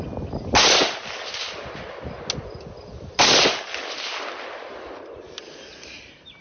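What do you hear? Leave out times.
Six single shots from an unsuppressed PSA JAKL 300 Blackout pistol fitted with a birdcage flash hider.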